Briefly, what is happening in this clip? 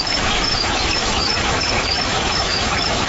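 Steady rush of flowing water, like a stream.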